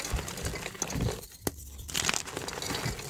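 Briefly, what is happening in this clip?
Pressed gym chalk blocks crushed and crumbled in bare hands: dry crunching and crackling in repeated squeezes, with short pauses between them.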